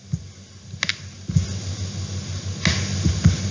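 Scattered soft clicks, about half a dozen, over a low rumble that comes up about a third of the way in.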